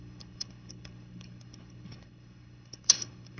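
Computer keyboard typing: scattered, irregular keystrokes, one clearly louder a little after two and a half seconds in, over a faint steady electrical hum.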